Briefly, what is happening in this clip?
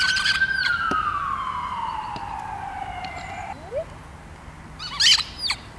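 A siren wailing.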